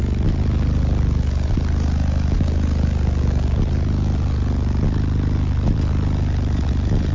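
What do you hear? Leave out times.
Six Sundown ZV5 15-inch subwoofers playing loud, deep bass notes inside the vehicle cabin, the low notes stepping between a few pitches, with a rough, rattly edge over the bass.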